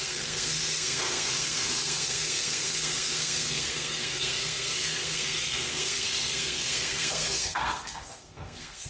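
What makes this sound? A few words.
water tap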